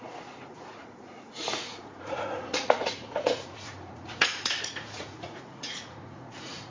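Irregular clinks, clicks and knocks of hands and metal parts being handled at a pit bike trike, loudest about two and a half and four seconds in; the engine is not running.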